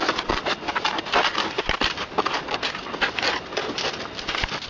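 Scissors cutting a paper template: irregular snips, with the paper rustling as the sheet is turned in the hand.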